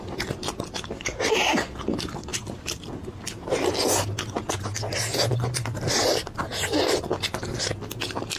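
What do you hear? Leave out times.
Close-up eating sounds of someone sucking marrow out of braised lamb bones and chewing the meat: wet smacking and clicking of lips and teeth, with several louder sucking slurps spread through.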